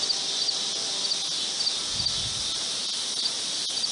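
Insect chorus at dusk: a steady high-pitched hiss with a short cricket-like chirp repeating evenly, about two to three times a second.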